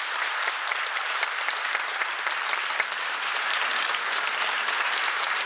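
Audience applauding steadily: a room full of clapping hands.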